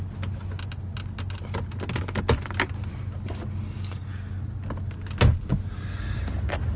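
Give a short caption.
Clicks and knocks from handling the rear-seat fold-down armrest of a 2012 Toyota Sequoia.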